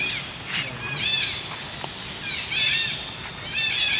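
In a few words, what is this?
animal call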